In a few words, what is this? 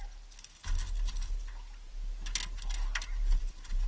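boat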